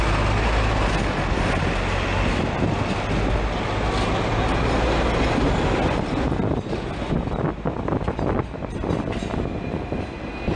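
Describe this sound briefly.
Hong Kong double-decker electric tram running along its street rails, heard from on board: a steady rumble of wheels and running gear.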